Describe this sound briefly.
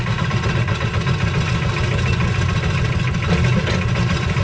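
Lister SR1 single-cylinder diesel engine of a 1979 Smalley 5 mini digger running steadily while the digger works.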